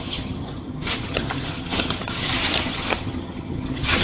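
Footsteps through fallen leaves and twigs on a woodland floor: faint, with a series of light, irregular crackles.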